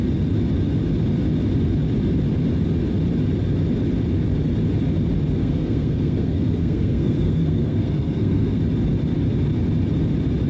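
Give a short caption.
Cabin noise of an Airbus A320-family jet airliner in flight shortly after takeoff: a loud, steady rumble of the jet engines and airflow, with faint steady high tones above it.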